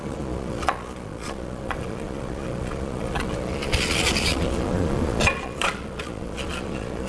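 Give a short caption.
Lasagna sheets being laid onto meat sauce in a ceramic baking dish and pressed flat by hand: scattered light clicks and taps with brief rubbing, over a steady low hum.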